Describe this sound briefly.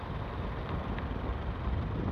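Motorcycle ride heard from the rider's microphone: engine running with wind rushing over the mic.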